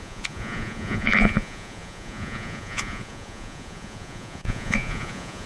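Fishing reel being cranked, a steady whir that stops for a moment and starts again, with a few sharp clicks and knocks of rod and gear handling, the loudest about one and a half seconds in and another about five seconds in.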